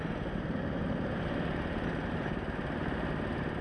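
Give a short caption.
Small petrol engines of hire karts running, loud and steady, as a line of karts idles and pulls away slowly close by.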